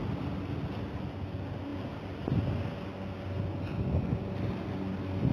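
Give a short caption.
Outboard motor of a small fishing boat running past.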